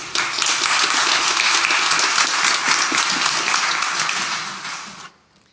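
Congregation applauding with many hands clapping, dying away about four and a half seconds in.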